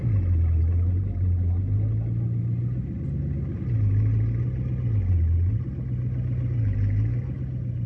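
A vehicle engine running steadily, its pitch stepping up and down every second or two as a Bugatti Chiron is loaded onto a flatbed tow truck.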